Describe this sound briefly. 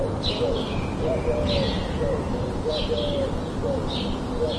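A bird chirping.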